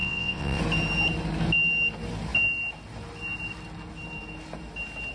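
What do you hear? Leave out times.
Takeuchi TL8 compact track loader's diesel engine running steadily.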